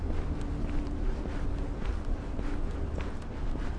Koper, city streets - walking through stony streets
grey and cold spring monday, walking the streets ... passers-by wearing audible clothing